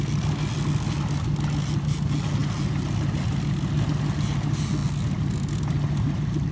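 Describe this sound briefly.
Boat engine running steadily at a constant pitch, a low drone with water and wash noise over it.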